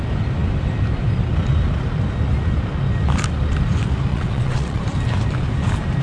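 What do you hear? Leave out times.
Steady low outdoor rumble with no clear single source.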